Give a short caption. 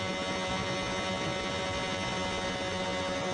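Yamaha R1 inline-four engine held flat out at top speed, around 299 km/h, on one unchanging high-revving note, with wind rushing over the microphone.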